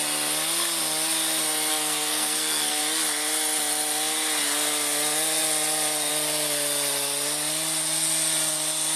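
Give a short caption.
Stihl chainsaw running at high revs, cutting through dry oak logs into firewood rounds.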